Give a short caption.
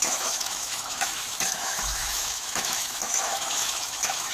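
Pointed gourds in poppy-seed paste sizzling in a hot kadai while a spatula stirs them. Steady sizzle with irregular scrapes and taps of the spatula against the pan.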